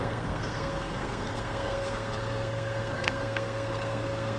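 Steady low mechanical hum with a faint steady whine over it, two light clicks a little past three seconds in, and a few faint short high chirps.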